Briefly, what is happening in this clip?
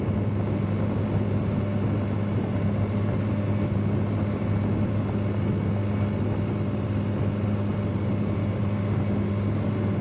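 New Holland 3630 Super Plus tractor's three-cylinder diesel engine running steadily as the tractor drives along a road, held at a fixed hand-throttle setting, heard from the driver's seat.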